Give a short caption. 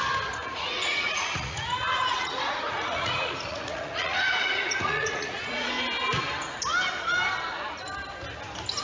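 Indoor volleyball rally in a gym: the ball is struck several times with sharp thumps during play, over players' calls and crowd voices that echo in the large hall.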